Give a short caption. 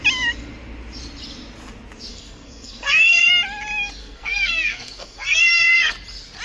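Black stray cat meowing over and over.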